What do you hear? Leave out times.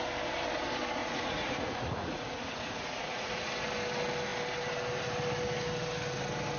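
ADAC rescue helicopter's turbine engines and rotor running at take-off power as it lifts off, steady and loud.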